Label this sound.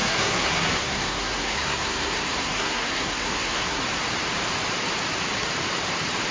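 hiss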